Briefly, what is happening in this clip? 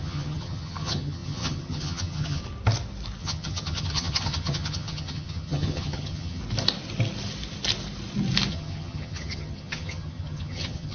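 Dough being handled on a silicone baking mat by hands in disposable gloves: scattered light taps, clicks and soft rubbing as it is cut, rolled and shaped.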